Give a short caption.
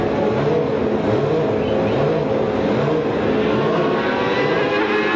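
Formula One car engine running at high revs, its pitch climbing as the car accelerates away.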